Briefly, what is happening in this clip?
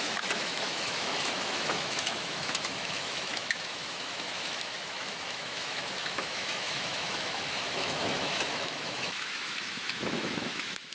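Hail and heavy rain pelting down on asphalt and grass: a dense, steady hiss with a few sharper knocks of single stones striking.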